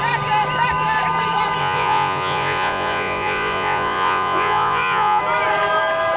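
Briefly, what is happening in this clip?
Vehicle horns held in long, steady blasts at several pitches at once, sounding together over the voices of a street crowd.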